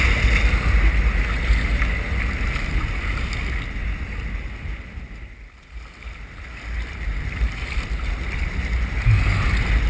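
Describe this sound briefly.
Water washing and splashing around the hull and paddle of an Eddyline Raven sea kayak in choppy, wind-driven waves, under a low rumble of wind on the microphone.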